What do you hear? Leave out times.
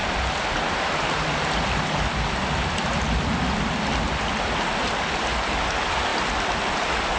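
Small shallow creek running steadily over its bed, an even rushing wash of water, with a low rumble that swells and fades several times.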